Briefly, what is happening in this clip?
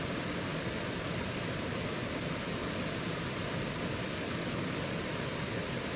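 Small waterfall: a brook spilling steadily over a low stone weir into a pool, a constant rushing and splashing of water.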